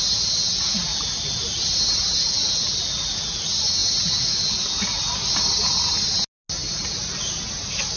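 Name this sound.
insects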